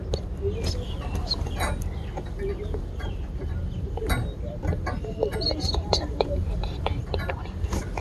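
Hushed near-quiet with soft whispering and scattered faint clicks and rustles from a handheld phone.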